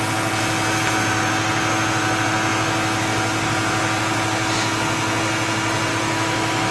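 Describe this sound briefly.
Steady machine hum with a hiss under it and several steady tones, unchanging throughout.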